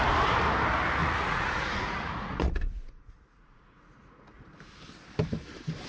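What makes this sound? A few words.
car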